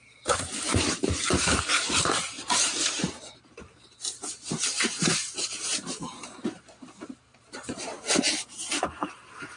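Cardboard shipping box being opened and pulled off the boxed figure inside: rustling, scraping cardboard in bursts, with scattered knocks and taps.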